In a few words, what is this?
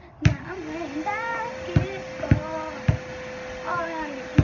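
vacuum cleaner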